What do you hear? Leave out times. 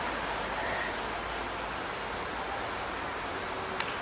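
Insects trilling in the background, a steady, high-pitched pulsing tone.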